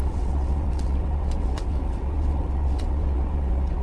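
A spoon clicking lightly a few times against a cup of cornmeal mix, over a steady low hum.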